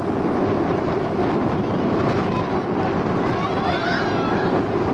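Wind buffeting the camera microphone: a loud, steady, fluttering rumble with no break.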